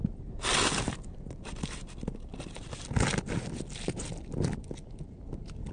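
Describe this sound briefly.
A kitten rummaging and biting at something in dry leaf litter: irregular crunching and crackling.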